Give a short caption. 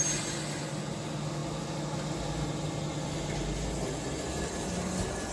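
Kagoshima City tram no. 9513 approaching and running past at close range.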